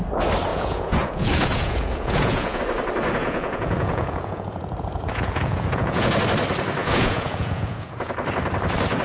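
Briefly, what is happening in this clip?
Battle gunfire.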